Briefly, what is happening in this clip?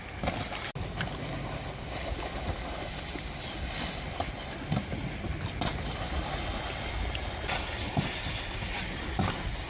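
Steady outdoor rumble of wind and water at a cable wakeboard lake. It is broken by about half a dozen short, sharp knocks.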